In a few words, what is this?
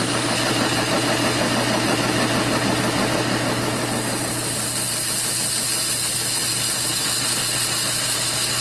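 metal lathe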